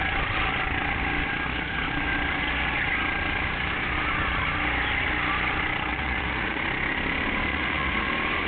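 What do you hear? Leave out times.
Racing kart engine running steadily under load, heard from a camera mounted on the kart as it laps the track.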